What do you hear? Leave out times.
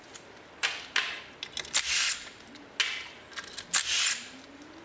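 Cordless Milwaukee half-inch impact wrench with a 14 mm swivel socket spinning the 14 mm bolts out of a driveshaft cover in several short bursts, with light metallic clinks from the socket and bolts.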